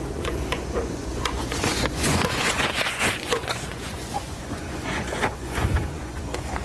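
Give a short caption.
Corded Titan electric chainsaw cutting a log.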